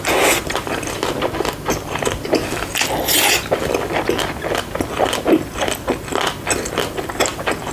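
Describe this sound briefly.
Close-miked chewing of a mouthful of spicy green papaya salad with the mouth closed. Many small, irregular wet crunches and clicks come through, with a few louder crunches.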